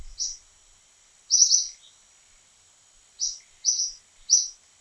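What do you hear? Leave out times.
A bird chirping.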